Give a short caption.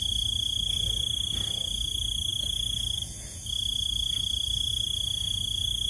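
Cricket trilling on one steady high-pitched note, broken by a few short pauses.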